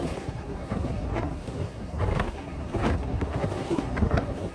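Intermodal freight train rolling past close by, its trailer and container cars making a steady rumble of steel wheels on rail, broken by irregular sharp clacks.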